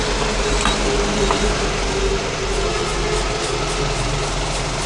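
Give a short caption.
Steady low hum over an even background noise.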